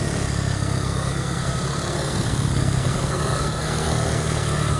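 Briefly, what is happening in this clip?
Small motorcycle and car engines in close street traffic, with an engine's pitch rising and falling several times as riders speed up and slow down.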